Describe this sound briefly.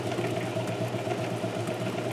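Vintage Sears Kenmore belt-drive washing machine in its agitate cycle: a steady motor and transmission hum with the agitator churning water and clothes.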